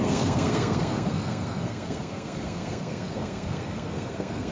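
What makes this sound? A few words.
train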